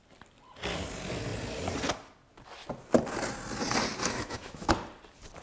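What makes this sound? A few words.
box cutter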